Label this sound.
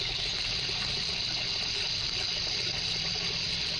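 water pump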